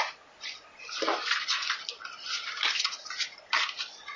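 Sheets of paper and cardstock being handled on a tabletop: irregular short rustles and sliding sounds, with a few light taps.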